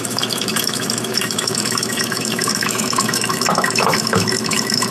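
Hot water poured from a glass electric kettle into a ceramic Melitta pour-over cone, with coffee trickling and dripping into the glass carafe below. A few light clinks come about four seconds in.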